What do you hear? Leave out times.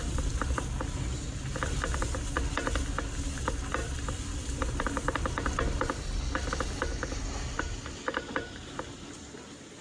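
Car tyres crackling and crunching over ice and slush at low speed, heard from inside the cabin over a low rumble.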